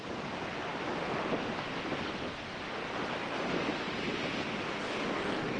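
Atlantic surf breaking and washing up a sandy beach, a continuous rushing wash that swells and eases. Wind buffets the microphone, adding a low rumble.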